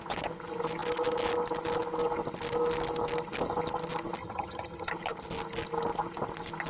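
Irregular small clicks and crackles of hands working on an inverter AC outdoor circuit board, applying glue around the large capacitors and copper-wound coil to hold them in place, with one sharper click about five seconds in. A faint steady hum sits underneath, and it all stops shortly before the end.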